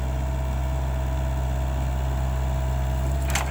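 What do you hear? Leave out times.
Sany SY55C mini excavator's diesel engine running steadily as the machine works.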